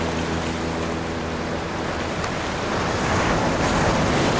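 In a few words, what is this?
ocean wave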